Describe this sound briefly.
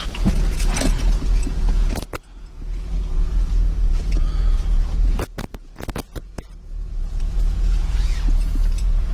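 Car engine idling steadily just after a remote start from the alarm system's key fob, a low even hum.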